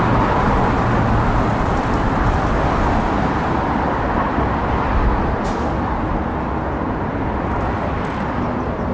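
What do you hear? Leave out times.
Road traffic.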